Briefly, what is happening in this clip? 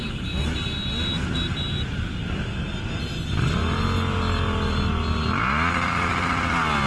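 Motorcycle engines idling in a slow-moving pack, with riders blipping their throttles: the engine note rises and falls several times.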